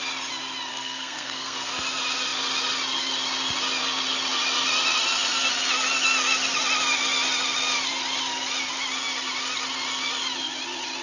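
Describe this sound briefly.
Radio-controlled model truck's small drive motor and gears whining as it crawls over a dirt track, the pitch wavering with the load.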